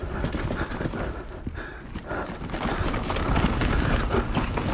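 Hardtail mountain bike riding fast down a rough dirt trail: tyres rolling over dirt and roots, with the bike rattling and clattering over the bumps. Many quick knocks keep coming over a steady low rumble.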